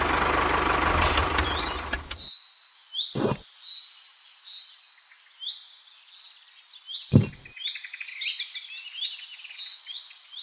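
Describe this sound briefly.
A miniature toy tractor's small motor runs steadily with a faint whine.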